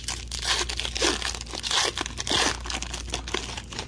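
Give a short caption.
A plastic trading-card pack wrapper being torn open and crumpled in the hands.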